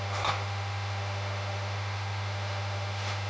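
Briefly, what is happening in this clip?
Irregular metal clicks, taps and clinks of hand tools and parts as a universal joint is reassembled on a Land Rover Series front half shaft and its circlips are fitted.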